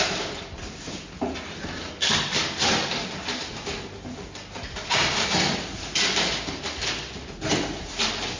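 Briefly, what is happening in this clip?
Cardboard pieces of a cardboard cat house being pushed into their slots and pressed into place.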